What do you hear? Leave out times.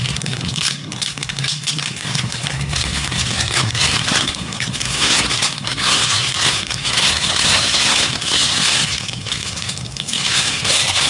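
Thin plastic bag crinkling and rustling as a monitor cable packed inside it is handled and turned over, with scattered sharp clicks from the plastic adapter and plugs.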